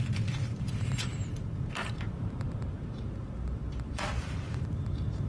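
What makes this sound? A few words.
room tone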